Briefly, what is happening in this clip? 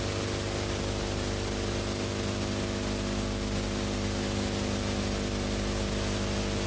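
Steady electrical hum with several fixed low tones under an even hiss, unchanging throughout: the empty soundtrack of a silent film transfer, with no recorded scene sound.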